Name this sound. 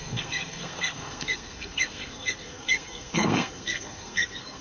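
animal grunt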